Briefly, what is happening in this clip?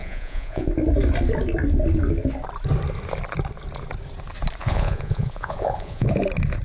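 Muffled underwater sound picked up by a submerged camera in shallow surf: water surging and gurgling in waves over a deep rumble, with scattered clicks.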